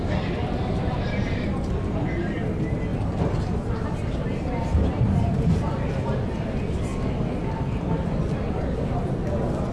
Newark Airport, USA - Newark Airport
airport terminal Newark
NJ, USA, November 2008